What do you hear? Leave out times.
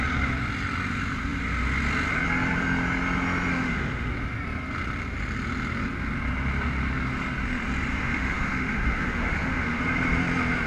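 ATV engine running under way on a rough dirt trail, revving up and falling back again and again with the throttle, with a heavy low rumble and occasional sharp knocks from the bumps.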